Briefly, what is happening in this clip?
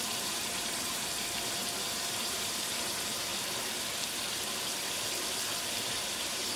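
Thin-sliced beef and garlic sizzling in a hot wok over a gas flame, a steady frying hiss.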